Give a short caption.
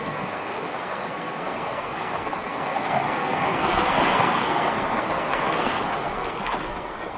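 Shallow rocky creek rapids rushing around a canoe as it is lined downstream.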